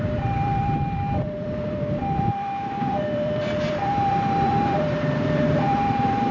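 Railway level-crossing warning alarm sounding its alternating high–low two-tone signal, each tone lasting just under a second, over the rumble of a passing train. The alarm signals that the crossing is closed for trains.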